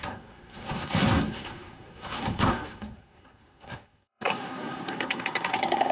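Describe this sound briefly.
Kitchen knife shredding a cabbage wedge on a wooden cutting board, in several short runs of quick cuts.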